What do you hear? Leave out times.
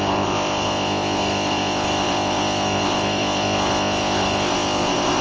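CHING YEE CY80 mini tiller's small engine running steadily under load as its rotary tines churn through the soil, its note wavering slightly as it works.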